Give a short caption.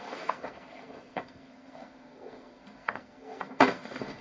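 Cardboard mailer and paper packaging being handled and opened.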